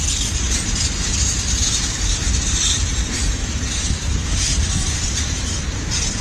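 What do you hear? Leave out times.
Freight train of open coal wagons rolling past at close range: a steady rumble of wheels on rails, with irregular metallic clatter and screeching up high.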